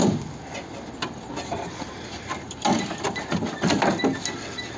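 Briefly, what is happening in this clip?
Irregular knocks and clatter of tools and parts being handled during car disassembly.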